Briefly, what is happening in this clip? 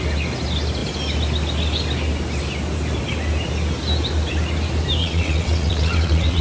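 Outdoor ambience with several songbirds chirping and trilling on and off in the background, over a faint low steady hum.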